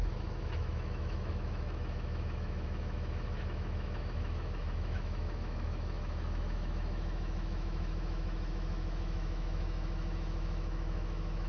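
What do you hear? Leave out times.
Tool truck's engine idling with a steady low hum.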